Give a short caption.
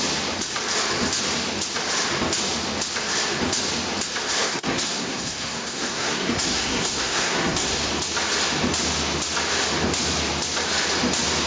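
Dowel basket side frame welding line running, with a quick, even rhythm of mechanical thumps over a constant hiss and low hum.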